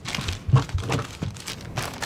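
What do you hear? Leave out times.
Clear plastic packaging bag crinkling in irregular bursts as it is handled.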